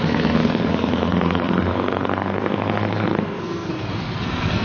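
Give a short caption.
Several semi-trucks' diesel engines running through open exhaust pipes as they pull away and drive past, one after another.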